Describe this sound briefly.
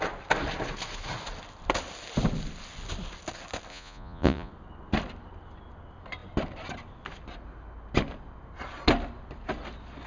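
Junk being handled and knocked about, a metal folding chair among it.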